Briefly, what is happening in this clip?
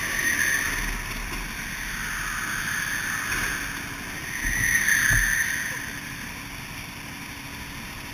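Rental go-kart running on an indoor track.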